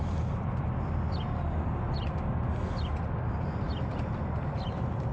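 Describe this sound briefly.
A horse walking on a gravel driveway, its hooves crunching faintly, under a steady low rumble.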